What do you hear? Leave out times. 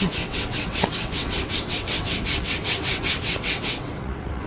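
Hand briskly rubbing a paper hair-removal strip down onto waxed skin of the leg: quick, rhythmic rubbing strokes in several spells, with short pauses between.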